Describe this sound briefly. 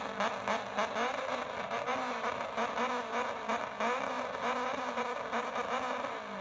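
Nissan Silvia S15's SR20 four-cylinder engine revved and held at high rpm through a loud aftermarket exhaust, for a sound-level reading taken at the muffler.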